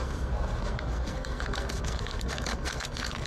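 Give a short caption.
Paper packet of gelatin dessert powder crinkling in the hands as it is opened, in quick irregular crackles, over a low steady rumble.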